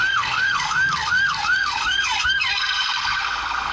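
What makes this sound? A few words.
siren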